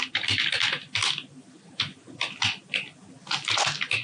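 Typing on a computer keyboard: quick, irregular keystrokes in short runs with brief pauses, heard faintly.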